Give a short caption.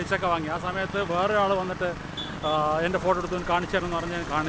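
A man talking over steady road traffic noise, with vehicles passing on a nearby road.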